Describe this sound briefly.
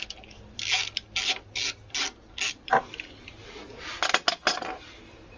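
Hand socket ratchet clicking in short irregular bursts, with light metal scraping, as the drain cap on the bottom of the oil filter cartridge housing is turned loose.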